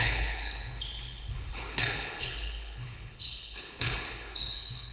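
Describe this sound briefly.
A squash rally.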